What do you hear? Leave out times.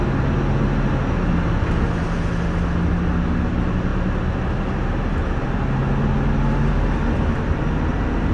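City bus running in traffic, heard from inside the cabin: a steady engine and road rumble, with a low engine drone that rises and falls in pitch as the bus speeds up and slows.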